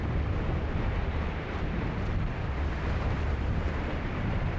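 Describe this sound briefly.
Wind buffeting the microphone in gusts over the steady rush of surf and breaking waves.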